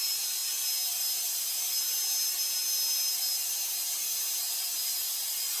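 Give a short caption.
Cordless drill spinning a flex-shaft drain cleaner in a clogged floor drain, a steady high motor whine.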